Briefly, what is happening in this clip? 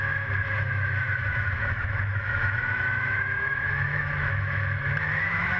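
A dirt-track race car's engine, heard from inside the cockpit at racing speed. It runs loud and continuous.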